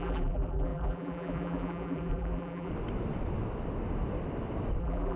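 Sea surf breaking and washing over shoreline rocks, mixed with wind buffeting the microphone.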